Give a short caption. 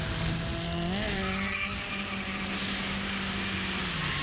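Drift car engine revving up and down with the throttle.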